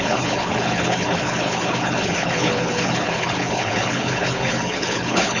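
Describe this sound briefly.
A workshop machine's electric motor running with a steady hum.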